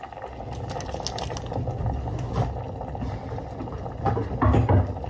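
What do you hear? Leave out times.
A pot on an electric stove bubbling steadily.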